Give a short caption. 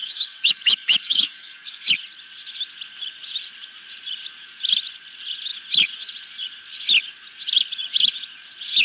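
Young ospreys calling from the nest.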